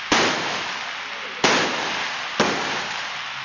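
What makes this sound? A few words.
rifle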